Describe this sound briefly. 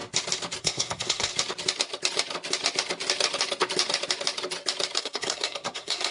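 Sperry Rand Remington Streamliner plastic-bodied portable typewriter being typed on.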